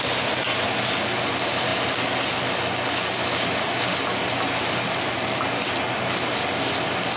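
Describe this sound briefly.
Scrambled eggs sizzling in a hot skillet as they are stirred with a wooden spatula: a steady sizzle with faint scattered crackles.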